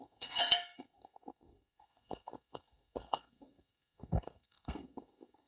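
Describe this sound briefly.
A person chewing a bite of sausage.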